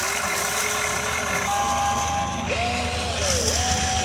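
Electric motors of an RC excavator whining as the boom and arm move: a low whine, then a higher steady one for about a second, then two whines that rise and fall in pitch near the end.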